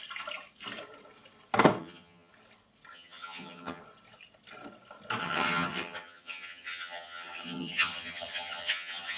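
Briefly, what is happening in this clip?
Dishes being washed by hand in a kitchen sink: scattered clatters of plates, glasses and cutlery knocking together.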